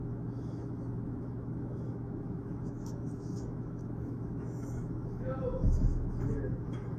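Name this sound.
room tone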